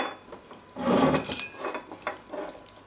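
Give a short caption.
Hand mixing raw marinated anchovies with cornflour in a plate: irregular soft squishing and clinks against the plate.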